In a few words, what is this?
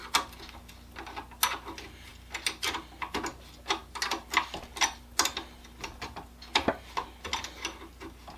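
nut and bolt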